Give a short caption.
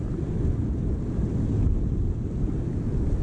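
Small sea waves breaking and washing over rocks at the water's edge.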